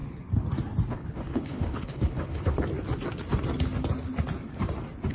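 Horse's hooves thudding on the sand footing of an indoor arena as it walks, the hoofbeats getting louder about half a second in as the horse comes close.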